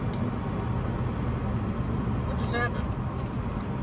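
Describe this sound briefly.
Steady low hum of a car heard from inside the cabin, with a few brief clicks along the way.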